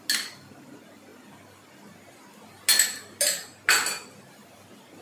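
Kitchen utensils clinking: one short clink, then three more in quick succession about two and a half seconds in.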